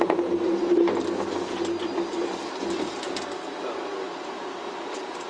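Skyrail suspended car's running gear and drive, heard from inside the cabin as it rolls slowly into a station: a steady mechanical hum with clicks and rattles, the hum easing off about three seconds in.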